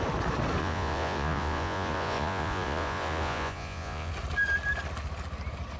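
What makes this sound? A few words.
backhoe loader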